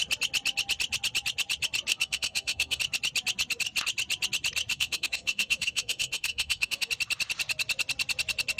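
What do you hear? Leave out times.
Walang kecek bush cricket (katydid) calling: a fast, even train of rasping pulses at a high, ringing pitch, unbroken throughout.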